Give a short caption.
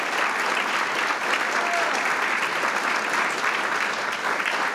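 Audience applauding.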